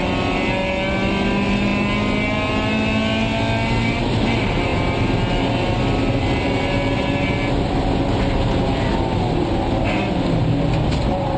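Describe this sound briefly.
Mazda Miata race car engine at full throttle, heard from inside the stripped cockpit.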